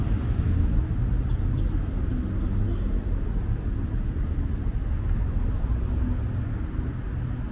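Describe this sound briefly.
City street traffic: a steady rumble of road vehicles.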